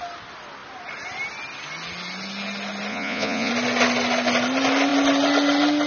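Electric motor and propeller of a radio-controlled model plane spooling up for the takeoff roll. A whine starts about half a second in and rises steadily in pitch as the throttle is opened.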